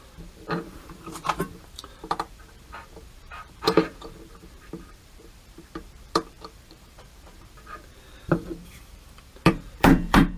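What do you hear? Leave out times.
Small hammer tapping a metal socket to drive a new 4 × 11 × 4 mm ball bearing into a quadcopter motor.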